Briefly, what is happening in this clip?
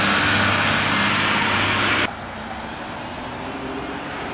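Emergency vehicle siren wailing, its pitch rising and falling, as the vehicle pulls away.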